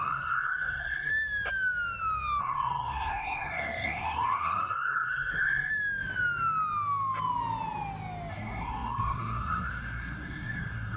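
Fire engine siren wailing, its pitch sweeping up and then slowly down about every four and a half seconds, three times, over the low rumble of the truck's engine as it moves off on a call.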